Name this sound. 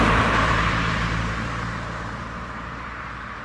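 car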